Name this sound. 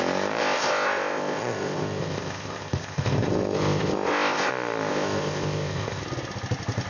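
motorcycle exhaust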